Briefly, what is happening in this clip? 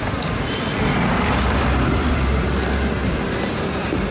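A motor tricycle passing on the road.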